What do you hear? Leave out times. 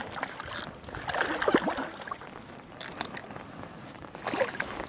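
Rain falling by a lake at night.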